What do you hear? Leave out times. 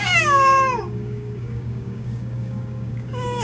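A baby about two months old fussing and cooing as he soothes himself to sleep.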